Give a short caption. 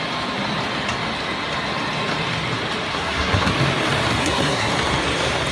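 An OO gauge model train runs on the track: a steady running noise with a low hum from the model tank locomotive and its coaches.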